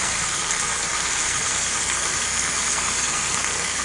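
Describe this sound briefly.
Kawasaki power sprayer's small petrol engine and pump running steadily, with water hissing from the spray.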